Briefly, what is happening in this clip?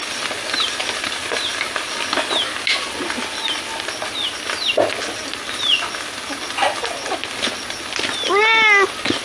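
Sharp clicks of a metal ladle against a wok over a wood fire, with short high chirps repeating throughout.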